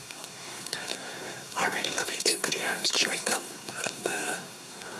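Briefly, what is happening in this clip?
A man whispering, in short breathy phrases with brief pauses between them.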